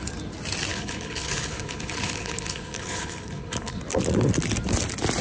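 Clear plastic wrapping crinkling and rustling as a YouTube Silver Play Button plaque is handled and lifted out of its box, with a single sharp knock about four seconds in.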